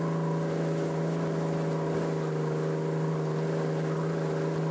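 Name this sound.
boat engine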